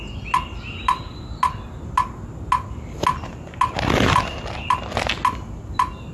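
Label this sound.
metronome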